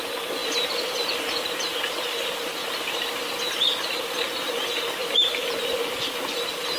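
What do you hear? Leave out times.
Scattered faint, high chirps of small birds over a steady hiss.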